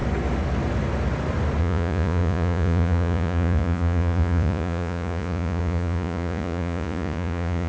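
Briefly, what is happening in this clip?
Heavy diesel earthmoving machinery running steadily with a deep rumble, the level swelling a little now and then.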